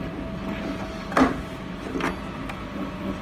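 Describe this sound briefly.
Wind-up Victrola phonograph running with a 78 rpm record turning on the felt turntable: a steady low mechanical hum with light, fairly regular ticks.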